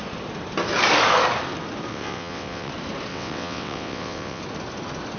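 City street traffic as a steady background din, with a loud rush of hiss that starts suddenly about a second in and fades within a second, and a smaller rush near the end.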